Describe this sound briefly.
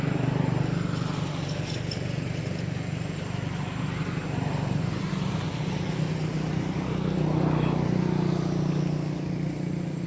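Motor vehicles passing.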